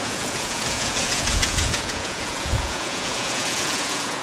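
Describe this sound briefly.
Veteran cars driving past one after another, each pass swelling and fading.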